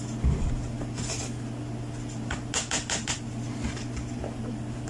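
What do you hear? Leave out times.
Hard plastic toy CT scanner being handled: its sliding patient bed clicks in short rapid runs as it is moved, with scattered single plastic taps and knocks.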